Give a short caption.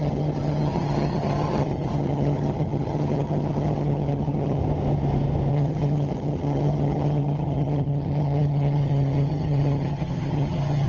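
Motorcycle engine running under way, with a heavy rush of wind noise.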